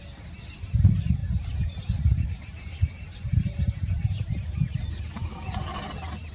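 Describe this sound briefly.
Outdoor ambience: wind buffeting the microphone in low rumbling gusts, with birds chirping throughout.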